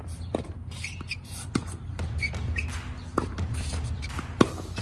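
Tennis balls being struck and bouncing during a baseline rally on an outdoor hard court: sharp pops roughly every second or so, the loudest near the end, over a steady low rumble.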